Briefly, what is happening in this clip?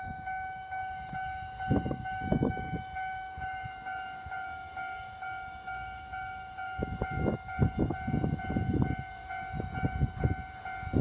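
Japanese level-crossing warning bell ringing with an even, rapid two-tone clang while a Hankai tram approaches.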